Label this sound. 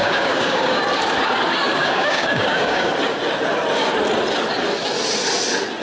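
audience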